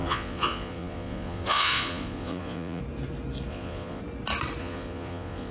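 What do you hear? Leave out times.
A metal serving spoon clinking against a glass baking dish and plate while serving casserole.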